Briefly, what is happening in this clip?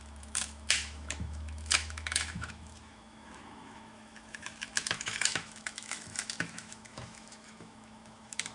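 A thin plastic opening pick working round the glued edge of an LG K50 phone screen: scattered sharp clicks and scrapes, in a few quick clusters, as the adhesive gives and the screen is pried off the frame.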